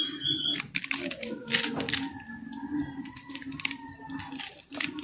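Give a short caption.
Irregular crackling and crunching clicks from hands working coarse salt and red chilli powder on a banana leaf and handling a sliced raw green mango, over a steady low hum.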